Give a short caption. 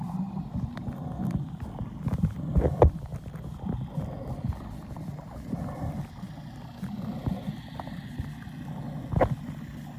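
Muffled underwater sound picked up by a submerged camera: a continuous low rumble of moving water, with scattered sharp clicks and knocks throughout.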